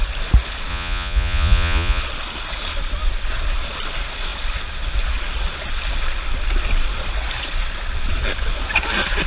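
Whitewater river rushing around a raft: a steady hiss of moving water, with a constant low rumble and a sharp knock right at the start, then a smaller one just under half a second in.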